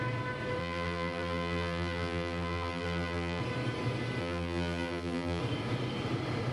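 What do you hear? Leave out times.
DB Class 101 electric locomotive hauling a passenger train, rolling in and slowing to a stop, getting louder as it approaches.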